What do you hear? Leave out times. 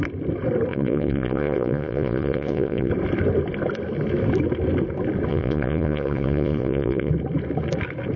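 Muffled underwater sound picked up by a camera in its housing during a scuba dive: a steady low rumble with the bubbling and gurgling of divers' regulator exhaust, broken by scattered sharp clicks.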